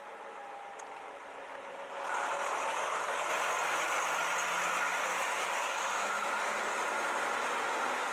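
Vintage coach driving past at close range, its engine running steadily. The engine gets sharply louder about two seconds in as the coach passes close, then eases off slightly as it pulls away.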